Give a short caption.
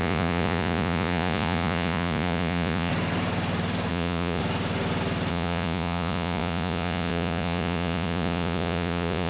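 Engine of a Wood-Mizer LT15 portable band sawmill running steadily at an even, unchanging level.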